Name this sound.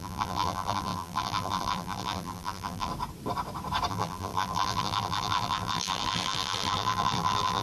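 scratch-off ticket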